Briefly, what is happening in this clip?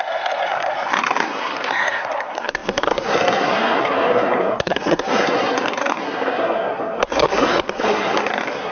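Fireworks crackling.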